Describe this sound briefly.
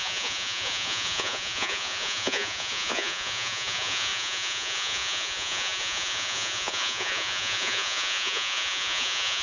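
Sliced beef frying in a metal wok, with a loud, steady sizzle as it is stirred.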